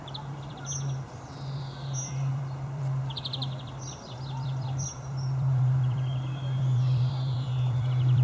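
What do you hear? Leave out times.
Birds calling.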